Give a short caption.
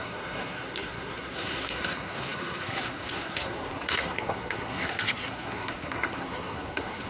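Kitchen food-preparation handling sounds: scraping, light crackling and soft knocks over a steady low hum.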